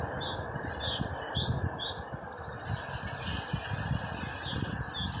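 Small songbirds chirping in quick series of short, high notes, with a pause around the middle. Beneath them runs a steady rushing background noise with irregular low rumbles.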